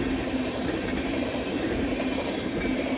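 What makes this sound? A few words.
freight train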